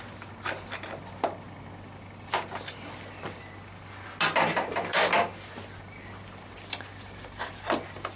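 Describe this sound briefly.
Metallic clicks and clinks of a socket wrench and tools being handled on a motorcycle's rear brake caliper.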